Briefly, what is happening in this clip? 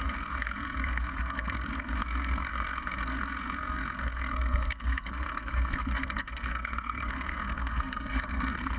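Steady rush of wind and tyre noise from a downhill mountain bike rolling fast over a dirt trail, picked up by a camera mounted on the bike, with a deep fluctuating rumble and a few brief jolts.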